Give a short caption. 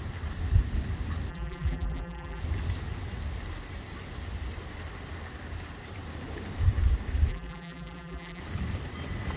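Rain falling steadily during a thunderstorm.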